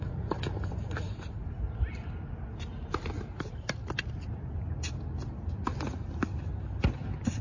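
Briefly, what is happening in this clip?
Tennis ball struck by rackets and bouncing on a hard court during a rally, a series of sharp pops and thuds.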